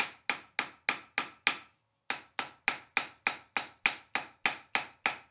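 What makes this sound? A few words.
hammer on anvil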